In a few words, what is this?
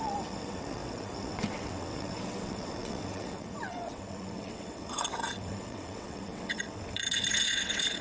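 cat food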